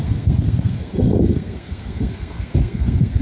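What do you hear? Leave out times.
Wind buffeting the microphone in irregular gusts, over surf breaking and washing against rocks.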